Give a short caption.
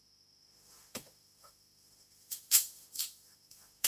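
Irregular sharp snaps and cracks as small wild bamboo shoots are broken off by hand and dropped into a woven bamboo basket.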